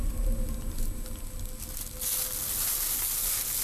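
Rustling and crinkling as something is handled, starting a little past one and a half seconds in, over a low handling rumble.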